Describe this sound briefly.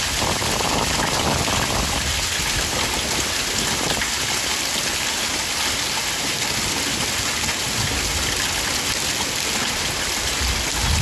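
Light rain falling steadily, an even hiss of drops.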